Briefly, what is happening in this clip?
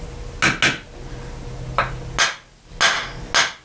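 Hand tools and small metal engine parts knocking and clicking on a workbench as a Mantis tiller engine is taken apart.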